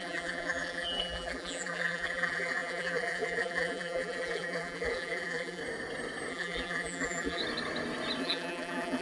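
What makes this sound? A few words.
model train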